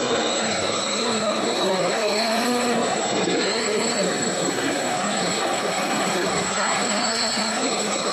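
Electric tricopter's motors and propellers running steadily in flight, a high whine that wavers up and down in pitch with the throttle over a constant rushing hiss.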